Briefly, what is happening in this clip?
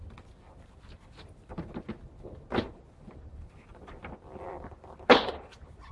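Cardboard boxes of mangoes being picked up, set down and stacked by hand: a run of irregular knocks and thuds.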